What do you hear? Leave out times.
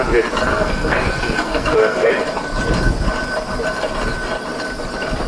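General-purpose steam traction engine running past at slow speed, its steam engine and gearing working steadily with a hiss of steam.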